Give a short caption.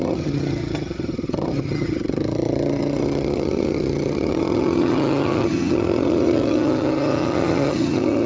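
Kawasaki KLX250SF's single-cylinder four-stroke engine through an aftermarket Muzzy exhaust, accelerating up through the gears. The engine pitch climbs and drops back at each of several upshifts.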